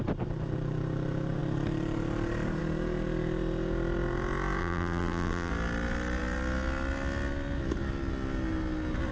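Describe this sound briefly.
Yamaha R3's parallel-twin engine through a Leo Vince full-system exhaust, riding under way. Its note rises as the throttle is opened and drops back again, over and over through the gears.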